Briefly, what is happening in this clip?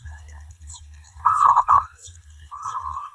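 Caged zebra dove (perkutut) singing.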